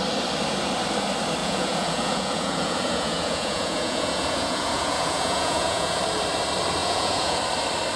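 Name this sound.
jet engine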